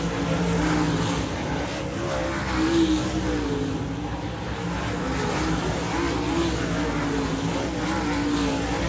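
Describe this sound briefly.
Dirt late model race cars' V8 engines running at moderate, wavering revs. The sound swells and eases as the cars circle the dirt oval.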